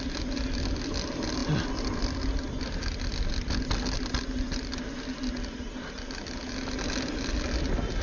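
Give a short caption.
Mountain bike riding down a dirt trail: wind rumbling on the microphone over tyre and trail noise, with a steady buzzing tone throughout and an occasional rattle or knock.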